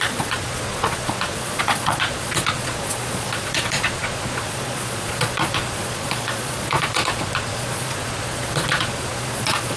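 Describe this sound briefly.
Keys of a plastic desk calculator being pressed, irregular clicks, singly and in quick runs, as a column of figures is added up.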